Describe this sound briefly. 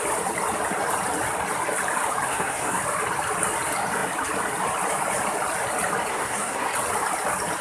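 Shallow rocky stream rushing and splashing steadily over small cascades between boulders.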